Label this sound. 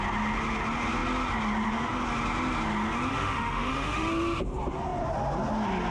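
car engine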